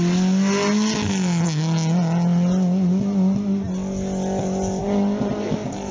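Rally car's engine revving hard as it accelerates, the pitch rising and then dropping sharply at a gear change about a second in, then holding a steady note at full throttle as the car pulls away and slowly fades.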